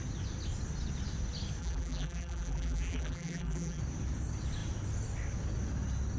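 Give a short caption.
Steady high-pitched insect chorus, with many short bird chirps scattered through it over a low background rumble.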